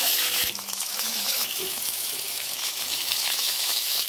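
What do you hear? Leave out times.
Battered ash gourd leaf fritters frying in hot oil in a wok, sizzling loudly, with a metal spatula scraping and turning them.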